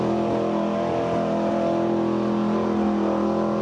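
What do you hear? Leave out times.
Lifted four-wheel-drive trucks' engines revving hard and held at high revs while the trucks drive through a deep mud pit.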